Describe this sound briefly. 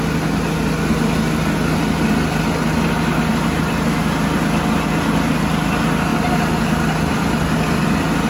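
Mighty Mite portable circular sawmill running steadily, its engine driving the circular blade through a log as the saw head travels along its track.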